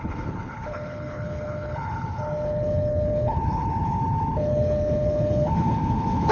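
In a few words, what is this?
train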